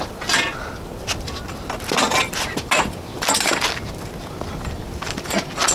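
Hand conduit bender working 7/8-inch 4130 chromoly steel tubing: a few faint, scattered clicks, creaks and scrapes of metal. The loudest come one and a half to three and a half seconds in and near the end.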